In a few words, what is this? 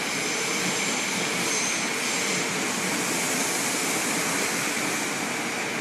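subway train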